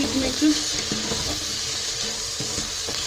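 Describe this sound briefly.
Potatoes and peas sizzling with spice masala in an open pressure cooker, stirred with a wooden spoon that scrapes through them.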